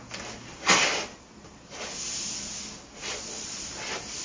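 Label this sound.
sanding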